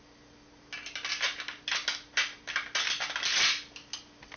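Metal clicks, clacks and scrapes of a Saiga 12 shotgun's bolt carrier being slid back into the receiver and fitted by hand. They start about a second in, in a quick run of sharp clicks with a longer scrape a little before the end.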